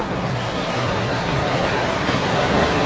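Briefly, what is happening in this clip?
Swollen, fast-flowing river water rushing in white-water rapids.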